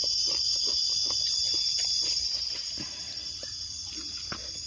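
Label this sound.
insects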